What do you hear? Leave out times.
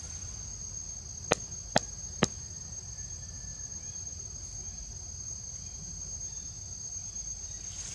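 A steady, high-pitched insect chorus runs on unbroken.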